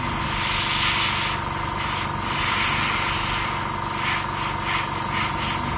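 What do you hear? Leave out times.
Airbrush spraying thinned acrylic paint: a steady hiss of air and paint. The spray swells and drops as the trigger is worked.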